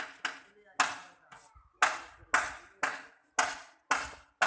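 Hammer striking masonry on a building site: a steady series of sharp blows, about two a second, each with a short ringing tail.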